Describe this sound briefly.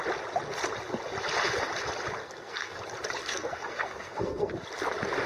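Sea kayak being paddled: water splashing and rushing along the hull.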